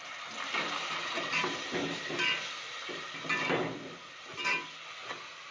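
Onion-and-spice masala frying in oil with a little water in a metal pot, sizzling steadily, while a spatula scrapes and stirs it in strokes about once a second.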